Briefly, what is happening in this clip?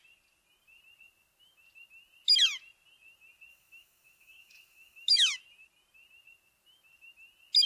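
Northern flicker calls.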